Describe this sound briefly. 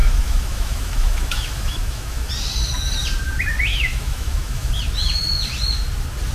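Wild songbirds chirping and calling, with many short notes and brief phrases scattered throughout.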